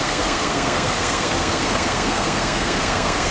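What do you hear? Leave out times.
Steady rushing of falling water from a waterfall.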